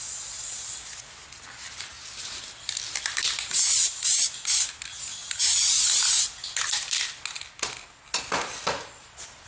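Aerosol spray paint can spraying: several short hissing spurts, then one steady spray of about a second. A few sharp clicks and knocks follow.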